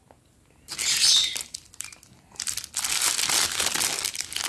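Clear plastic packaging crinkling as it is handled: the wrapping around a rolled diamond-painting canvas. A short rustle comes about a second in, then a longer stretch of crackling crinkles from about halfway through.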